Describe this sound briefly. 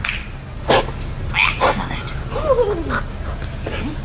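A dog panting in quick, soft breaths.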